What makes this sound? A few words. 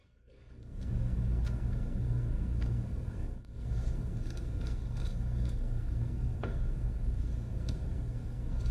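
knife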